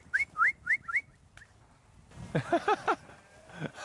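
A person whistling short rising whistles in quick succession, about four a second, to drive sheep. The whistles stop a little over a second in, and two louder wavering calls follow in the second half.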